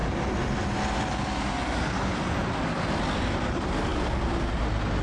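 Steady rumble of road traffic, heaviest in the low end, which breaks off abruptly near the end.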